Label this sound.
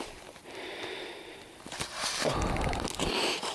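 footsteps in snow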